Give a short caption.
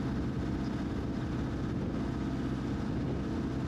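Dive boat's engine running steadily at a low, even pitch, heard from on deck.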